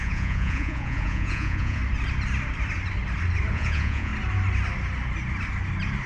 NEW BORN, Prishtinë - Prishtina Crows
The city is famous for its crows. They also gather in the city center in the early evening and determine the sound sphere.
Komuna e Prishtinës / Opština Priština, Kosova / Kosovo